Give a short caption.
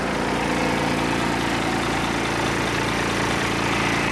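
1988 Blue Bird International S1800 bus engine idling steadily just after a cold start, running smoothly now that it has caught.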